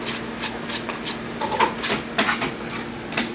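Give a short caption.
A dozen or so irregular light clicks and taps, over a faint steady hum.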